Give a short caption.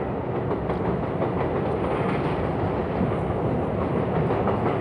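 New York City Subway 4 train running along an elevated track, heard from inside the car.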